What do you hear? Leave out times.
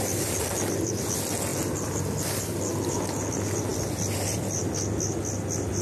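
Insects chirring in a steady, evenly pulsed high trill.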